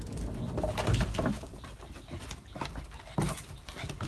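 An over-excited puppy's short yips and whines, with paws pattering and scuffling on wooden deck boards; irregular short sounds, the loudest about a second in.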